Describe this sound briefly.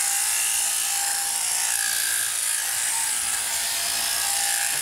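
Sheep-shearing handpiece running steadily as its comb and cutter clip through the fleece: a continuous mechanical whirr with a hiss.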